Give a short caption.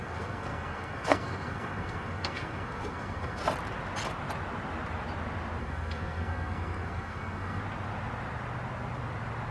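Hands working parts and vacuum hoses in a Subaru WRX engine bay: a few sharp clicks and taps.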